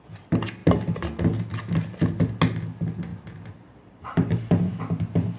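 A steel spoon tapping and scraping against a steel mixing bowl of ground rice flour, in two runs of sharp clinks with a pause between, as salt and water are worked into the flour for puttu dough.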